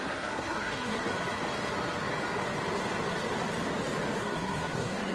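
Freight train tank cars and covered hopper cars rolling past: a steady, loud rumble of steel wheels on rail, with a faint high wheel squeal.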